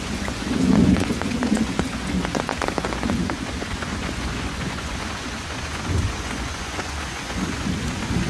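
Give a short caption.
Light drizzle falling on a wet concrete path and leaves: a steady hiss dotted with individual drops ticking.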